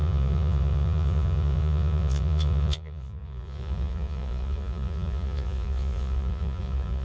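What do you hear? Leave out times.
School bus diesel engine running steadily at raised revs.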